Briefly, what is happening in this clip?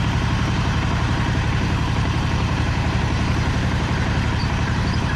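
Two-wheel power tiller's single-cylinder diesel engine running steadily as it ploughs a flooded rice paddy.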